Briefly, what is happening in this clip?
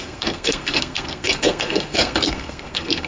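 Pen writing on a small square of paper.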